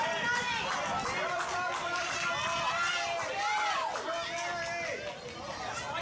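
Several spectators' voices, mostly high-pitched, shouting and calling out over one another.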